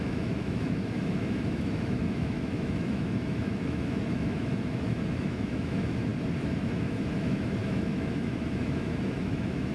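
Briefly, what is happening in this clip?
Steady cabin roar inside a Boeing 737-800 descending on approach to land: engine and airflow noise with a few faint steady tones underneath.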